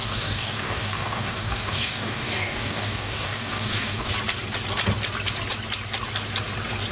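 Kitchen tap running a steady stream of cold water onto boiled egg noodles in a metal colander in a stainless steel sink. A quick run of sharp clicks comes a little past halfway.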